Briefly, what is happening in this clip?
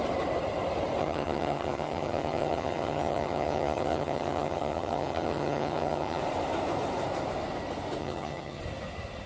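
Passenger train hauled by a diesel locomotive passing close by.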